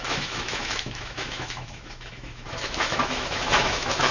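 Crinkling of a large plastic bag of frozen broccoli florets as they are tipped out and spill into aluminium foil pans: an irregular rustle with small clicks that eases off briefly midway and picks up again.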